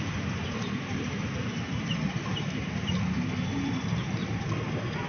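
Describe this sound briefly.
Steady low outdoor background rumble, like distant traffic, with a few faint sharp clicks and faint short high chirps scattered through it.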